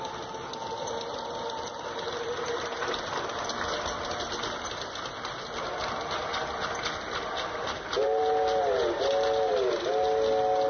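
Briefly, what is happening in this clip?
LGB G-scale model train running along the track with a steady clicking clatter.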